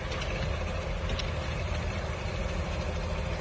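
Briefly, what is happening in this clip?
Liebherr LG 1750 mobile crane's diesel engine running steadily, a constant low hum with no change in pitch.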